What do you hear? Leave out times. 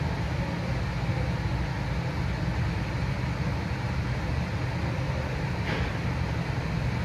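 Kart engines running steadily on the track, a continuous low drone.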